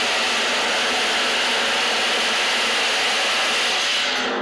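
Cordless reciprocating saw cutting through the thin sheet-steel wall of a 55-gallon drum: a loud, steady cutting noise that stops about four seconds in, as the cut around the drum is finished.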